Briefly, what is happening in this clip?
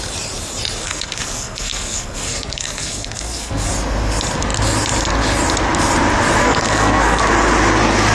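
A car passes close by.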